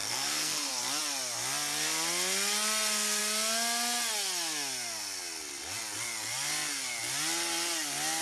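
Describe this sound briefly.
Stihl two-stroke chainsaw cutting into a wooden carving, the engine revving up and easing off again and again as the cuts are made.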